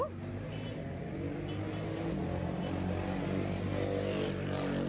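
Street traffic: a motor vehicle's engine running and slowly getting louder as it comes by, with a brief rising chirp near the start.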